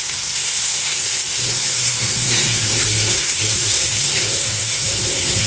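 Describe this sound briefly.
Grated carrots and mashed potato frying in a steel kadai on a gas burner: a steady sizzling hiss.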